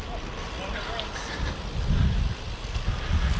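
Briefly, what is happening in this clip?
Wind buffeting the microphone of a bike-mounted camera as it rides along a paved trail.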